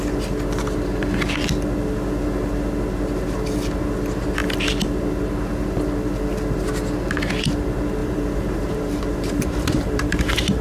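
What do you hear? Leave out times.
Stiff cardstock cards being flipped and laid onto a pile.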